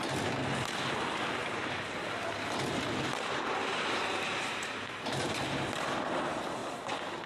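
Hockey shots against a goalie: several sharp knocks at uneven spacing as sticks hit pucks and pucks strike the goalie's pads, over steady rink noise.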